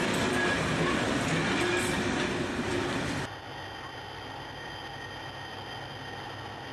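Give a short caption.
Railway passenger coaches rolling past at close range, wheels rumbling with scattered clicks on the rails.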